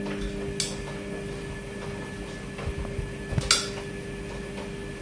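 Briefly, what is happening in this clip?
A steady low hum with a few sharp, light clicks.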